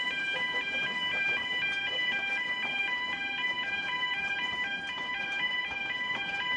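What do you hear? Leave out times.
Narrow-gauge train carriages rolling past on a curve: a steady rumble of wheels on rail under a high, pulsing wheel squeal.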